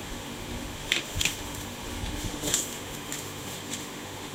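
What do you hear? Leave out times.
Close-up chewing and mouth sounds of a person eating, with scattered small sharp clicks, over a steady low hum.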